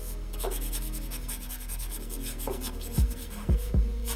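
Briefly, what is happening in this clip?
A black felt-tip marker scratching on paper in a series of short, irregular strokes as a dark shadow is filled in.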